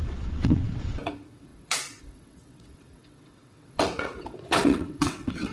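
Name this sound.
plastic bowl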